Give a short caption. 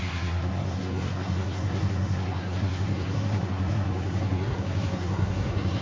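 Naturally aspirated Cummins diesel power unit running steadily under load, driving a Meadows No. 1 circular sawmill as the log carriage moves.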